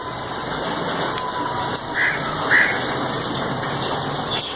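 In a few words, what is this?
skewers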